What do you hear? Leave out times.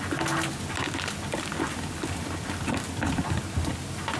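Hands squeezing and crumbling a block of fresh gym chalk over reformed chalk pieces: an irregular run of dry crunches and crackles, played back at double speed.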